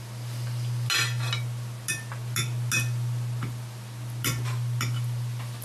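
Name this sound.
cutlery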